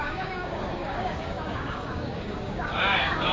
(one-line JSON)
{"title": "清水市場, New Taipei City - Walking through the traditional market", "date": "2015-07-21 10:48:00", "description": "Walking through the traditional market, Very narrow alley", "latitude": "25.17", "longitude": "121.44", "altitude": "18", "timezone": "Asia/Taipei"}